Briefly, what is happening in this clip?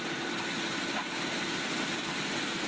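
Railway ballast-cleaning machine at work: its engines running steadily while the toothed digging wheel churns through track ballast, a constant dense noise of machinery and grinding stone with a faint steady hum.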